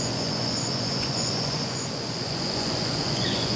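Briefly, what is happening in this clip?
Chorus of insects trilling steadily, with a higher pulsing trill that comes and goes.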